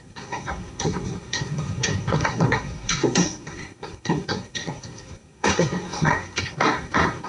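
Hands handling a solar panel's plastic junction box and its cable, making a run of small plastic clicks, knocks and rubbing, loudest about six to seven seconds in.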